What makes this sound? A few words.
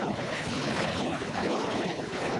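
motorcycle engine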